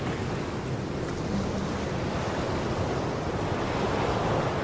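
A steady rushing noise, like surf, that swells in and holds at an even level, easing off near the end, with a faint low hum briefly about one and a half seconds in.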